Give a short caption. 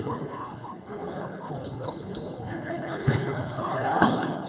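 Basketball bouncing on a gym court amid spectators' and players' voices and shouts echoing in a large hall.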